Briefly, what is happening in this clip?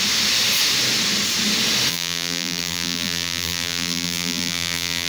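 Gravity-feed paint spray gun hissing as compressed air atomises paint: two short bursts.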